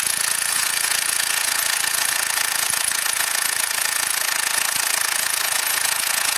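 ONEVAN 3100 Nm brushless cordless impact wrench running on its speed 3 setting, hammering without a break on a nut of a rusted wheel hub. It makes a fast, steady rattle of impacts.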